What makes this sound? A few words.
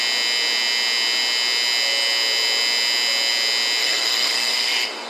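buzzer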